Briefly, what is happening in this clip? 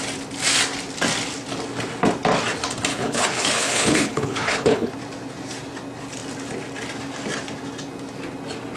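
Packaging being handled while unpacking a camera box: crinkling plastic and bubble wrap and sliding cardboard, with scattered knocks and clatter as items are lifted out.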